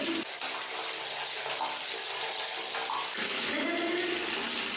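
Water poured from a plastic mug over a wet dog during its bath, splashing off the fur onto a tiled floor in a steady hiss.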